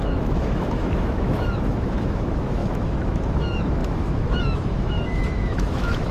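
Wind on the microphone and choppy sea water splashing around a kayak moving through swell, a steady rushing noise. A few faint short high chirps come through it from about one and a half seconds in.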